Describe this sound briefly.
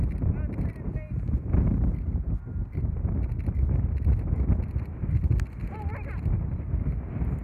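Wind buffeting the microphone.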